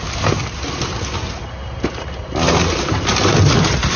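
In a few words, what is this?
plastic bags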